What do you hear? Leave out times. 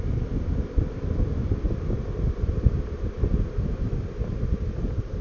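Wind buffeting the microphone of a camera mounted on a moving Honda Gold Wing 1800 motorcycle, a steady, gusty rush from riding at road speed, with road and motorcycle noise beneath it.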